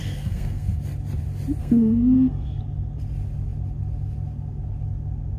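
A steady low rumbling hum of background noise, with a brief voiced 'mm' from a person about one and a half seconds in.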